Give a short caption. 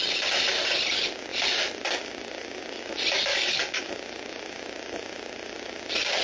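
Lego Technic robot dog walking, its small toy motor (from a Tomy Aero Spider) and plastic gear train and legs clattering in start-stop bursts.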